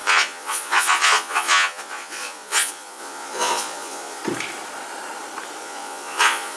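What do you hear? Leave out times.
Plastic battery-compartment cover on the underside of a keyboard being clicked into place.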